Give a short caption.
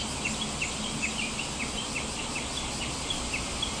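Bird calls over a steady background hiss.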